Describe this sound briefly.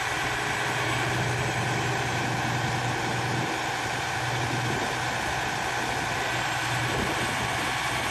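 Detroit Diesel Series 60 engine of a 2001 American LaFrance Eagle aerial tower fire truck running steadily at idle, with a low hum.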